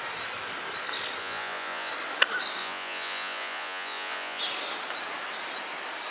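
Outdoor ambience of insects and birds: a steady hiss under a high, evenly pulsing insect trill and a few short bird chirps. A single sharp click about two and a half seconds in.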